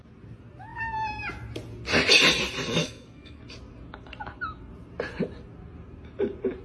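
Domestic cats calling to each other: a meow about half a second in, a loud harsh noise about a second later, then a run of short calls, the last one sliding down in pitch.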